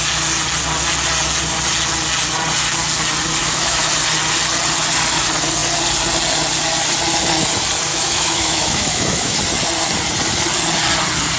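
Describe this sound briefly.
Pressure washer running with a turbo (rotary) nozzle, its motor humming steadily under the constant hiss of the high-pressure water jet striking a stone wall.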